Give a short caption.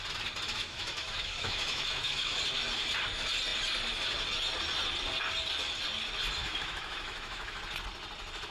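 Mine-train roller coaster running on its track and climbing a chain lift hill, with a continuous rapid mechanical rattling and clattering.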